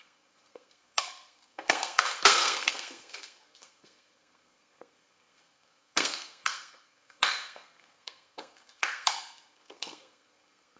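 Model train houses cracking and crunching as a Nike Air Max 90 sneaker stomps them flat. A dense burst of sharp cracks comes about a second in, the loudest with a long crackle as one house gives way. A run of separate cracks and crunches follows from about five and a half to nine and a half seconds in.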